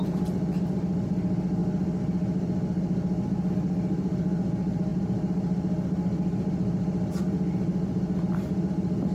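A steady low mechanical hum, constant in pitch and level, with a couple of faint ticks near the end.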